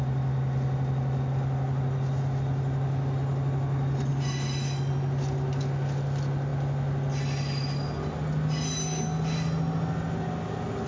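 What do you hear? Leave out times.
Diesel railcar running.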